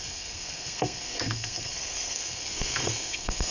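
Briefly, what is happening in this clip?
Handling noises: a plastic lid carrying electrodes is lifted and shifted on the rim of a glass electrolysis jar, giving scattered light clicks and knocks.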